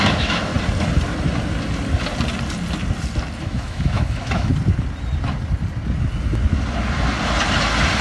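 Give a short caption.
Heavy diesel construction machinery running, its engine note shifting under work.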